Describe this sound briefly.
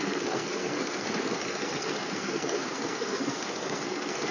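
Ride-on miniature live-steam locomotive running under way, heard from right behind it: a steady, rapid exhaust chuff with its wheels running on the track.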